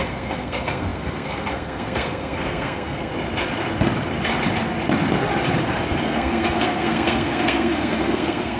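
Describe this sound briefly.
Goliath roller coaster train rumbling and clattering along its track.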